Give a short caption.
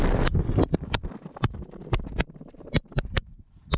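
An action camera falling off a mountain bike, its handlebar mount broken by the vibration of the rough descent.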